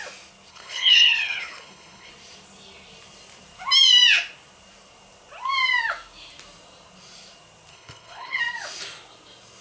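A very young, bottle-fed calico kitten mewing five times, each cry rising then falling in pitch, the loudest about three and a half seconds in.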